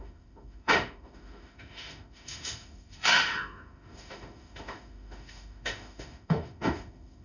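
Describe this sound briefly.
Scattered knocks and clicks from handling parts and tools on a motorcycle.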